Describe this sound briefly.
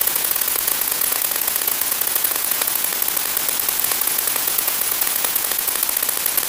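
Radio static from the FPV video link: a steady hiss broken by a rapid, even crackle of sharp clicks.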